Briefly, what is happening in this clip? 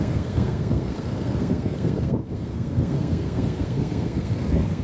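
Wind buffeting the microphone of a moving motorcycle, with the engine and road noise underneath.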